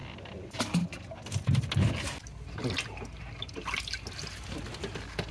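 Water splashing and dripping as a hand rummages in a bait bucket of water for a live bluegill. There are small clicks throughout, and two loud, dull thumps come a fraction of a second apart about two seconds in.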